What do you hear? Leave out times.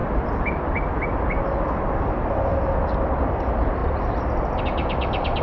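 Small birds chirping a few times in short pairs and triples over a steady low rumble.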